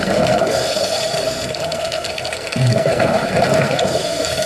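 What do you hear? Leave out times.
Underwater sound picked up by a submerged camera: a steady, slightly wavering mechanical hum over muffled water noise.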